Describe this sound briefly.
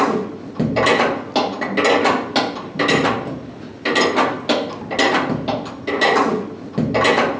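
Hand carpet weaving: a metal beater comb knocking down the knotted rows on a loom.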